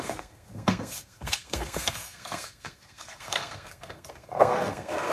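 Rustling, crinkling and light taps of materials being handled, then a short rising whine near the end: a dog whimpering.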